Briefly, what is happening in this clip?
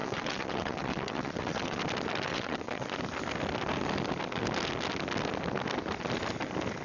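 Wind buffeting the microphone over the rolling roar of longboard wheels on asphalt at downhill speed, with scattered short clicks and scrapes.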